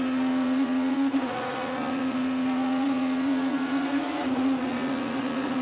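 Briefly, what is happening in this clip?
BMW V8 GT race car's engine heard onboard at racing speed.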